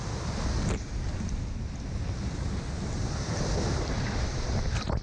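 Rushing whitewater around a kayak running a waterfall, heard close from a camera on the boat, with heavy wind buffeting the microphone and a couple of sharper splashes. The sound cuts off suddenly near the end.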